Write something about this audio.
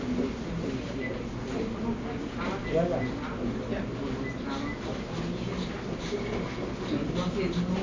In a goverment office people work and walk around their desk. Recorded with zoom H2n in stereo.